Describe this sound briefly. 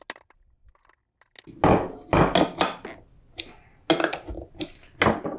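Nuts and bolts clinking against a mower deck sheave (belt pulley) as they are fitted through its alignment holes.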